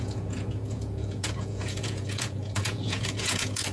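Light plastic clicks and taps as Wi-Fi antenna cables are worked out through a Dell laptop's plastic palm-rest housing, sparse at first, then several in quick succession in the second half. A low steady hum sits underneath.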